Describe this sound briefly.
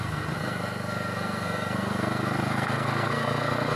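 Kawasaki ER-6n's parallel-twin engine under way, its revs repeatedly rising and dropping with throttle and gear changes.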